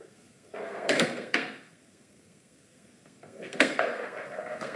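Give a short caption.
A young bobcat knocking and pushing toys around on a vinyl floor.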